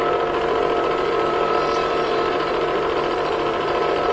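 Cine film projector running: a steady mechanical whir with a few held, humming tones.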